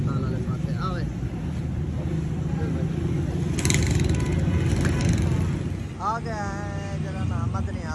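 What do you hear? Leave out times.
Road traffic.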